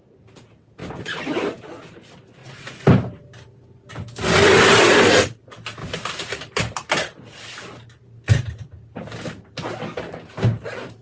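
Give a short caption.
Hand work at a packing bench: a run of short rasping noise bursts.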